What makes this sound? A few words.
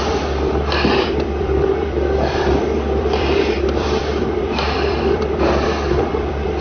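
breathing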